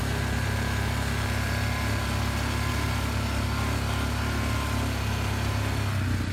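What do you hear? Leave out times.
ATV engine running steadily at low trail speed.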